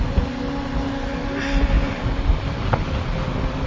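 Strong gusty wind from an arriving storm buffeting the microphone: an uneven low rumble, with a faint steady hum underneath and a small click about three seconds in.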